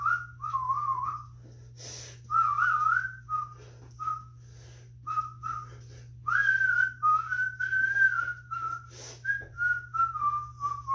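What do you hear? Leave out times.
A man whistling a wandering, bird-like tune in short phrases, the pitch sliding up and drifting down.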